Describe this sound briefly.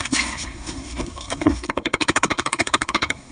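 A steel chisel pares and scrapes a plywood step, giving many short, irregular scrapes and clicks.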